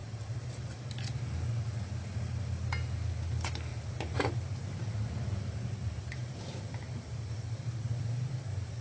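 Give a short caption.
Light clicks and taps of metal parts and a screwdriver being handled while a Daisy Power Line 1200 airgun is taken apart.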